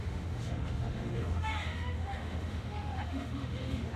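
Indistinct voices talking, over a steady low hum.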